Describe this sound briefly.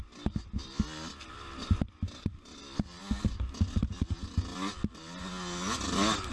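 Dirt bike engine revving up and down as it is ridden hard over a rough woods trail, heard close up from the bike. Frequent sharp knocks and clatter come from the bike jolting over bumps and roots.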